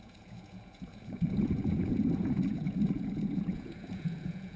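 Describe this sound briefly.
Scuba diver breathing through a regulator underwater.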